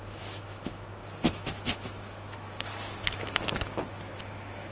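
Kittens scuffling on a satin-draped couch: sharp ticks, soft thumps and rustles of the slippery cloth as they paw and scramble. The loudest thump comes about one and a half seconds in, and a quick flurry of ticks follows around three to four seconds in.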